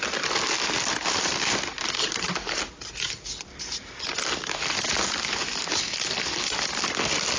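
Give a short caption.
Plastic bags being handled and crinkled.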